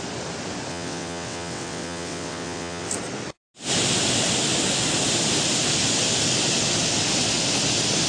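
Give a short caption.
Steady rushing of water pouring over the rock steps of a waterfall cascade.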